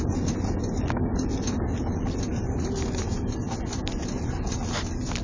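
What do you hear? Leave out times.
Cabin noise of an Airbus A330-300 on its landing roll: a loud, steady rumble of engines, rushing air and wheels on the runway, with scattered clicks and knocks.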